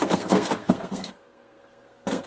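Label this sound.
printer parts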